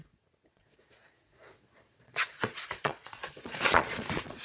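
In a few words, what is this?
book page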